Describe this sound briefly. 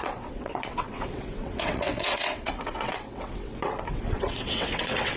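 LEGO plastic bricks being handled and pressed together: a busy run of small clicks and clattering rattles as pieces are picked up and snapped onto the model.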